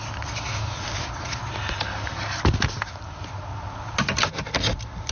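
Hard plastic knocks and clicks of an OBD-II scanner's cable connector being fitted to the diagnostic port under a car's dash: one sharp knock about halfway, then a short cluster of clicks a little later, over a low steady rumble.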